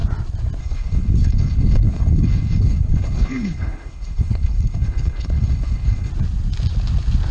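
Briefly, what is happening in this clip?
Wind rumbling on the camera microphone while a road bike's tyres grind over a rutted, sandy dirt track, with occasional sharp knocks and rattles as the bike jolts over bumps.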